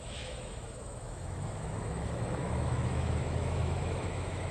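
Diesel freight locomotives' low engine rumble building up and growing louder about one and a half seconds in, over a steady high buzz of crickets.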